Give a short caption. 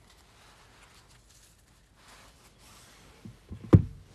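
Trading cards being handled and sorted into piles on a table.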